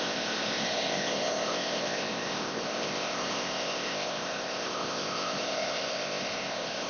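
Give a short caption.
Electric meat grinder running steadily under load, grinding onion and garlic for dumpling filling with a constant motor hum.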